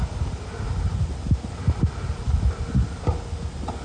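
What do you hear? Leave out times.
A string of short, dull low thumps at uneven intervals, about eight in all.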